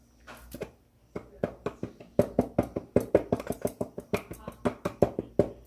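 Small hard taps and clicks as bearded dragon food pellets and their dish are handled. They come in a quick, irregular run, several a second, starting about a second in and stopping just before the end.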